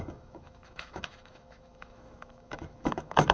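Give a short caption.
Irregular knocks and clatter of metal food cans being handled and set down on a kitchen counter.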